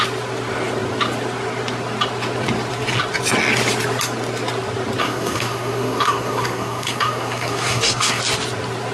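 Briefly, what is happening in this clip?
Irregular small clicks and taps of tiny clear plastic kit parts and metal pins being handled and fitted together on a tabletop, with a few brief rustles, over a faint steady hum.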